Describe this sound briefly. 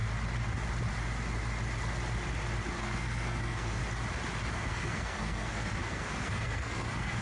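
Motorboat engine running steadily at cruising speed, a low drone with a thin high whine over it, under the rushing of water churned up in the boat's wake.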